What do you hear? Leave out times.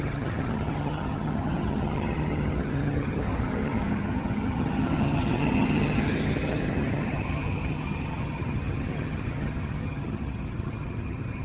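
Road traffic at a city crossroads: cars passing.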